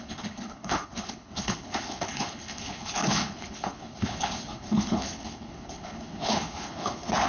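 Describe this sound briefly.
A plastic-wrapped, taped cardboard box being pulled open by hand: plastic wrap and tape crinkling and tearing and cardboard flaps rubbing, in irregular crackles with a few sharper knocks.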